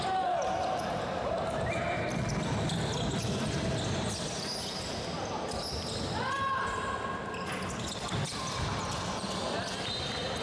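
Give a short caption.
Indoor basketball game: a basketball bouncing on a wooden court amid players' and spectators' shouting, with the echo of a large gym hall.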